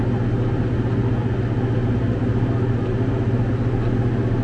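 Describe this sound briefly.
Steady low mechanical hum with a faint even hiss: an unchanging room drone with no distinct events.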